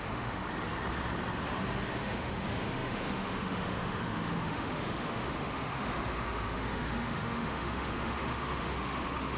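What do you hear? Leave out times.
Fire truck sirens and heavy truck engines.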